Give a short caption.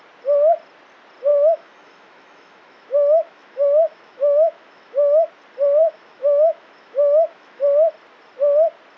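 Brown hawk-owl (brown boobook) calling.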